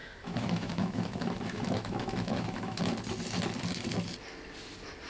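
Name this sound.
crying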